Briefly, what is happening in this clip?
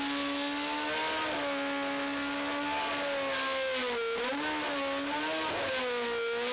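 Sport motorcycle engine held at high revs, its pitch wavering up and down, as in a drag-strip burnout.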